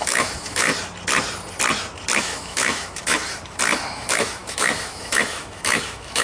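Zep Professional Sprayer trigger spray bottle being pumped repeatedly: a short hissing squirt about twice a second, evenly spaced.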